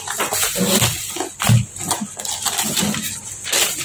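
Rustling and crackling as a cardboard box's flaps and bubble wrap are handled and a sheet of paper is pulled out and unfolded: an irregular run of crinkles and sharp clicks, with a few short low thuds and the loudest click near the end.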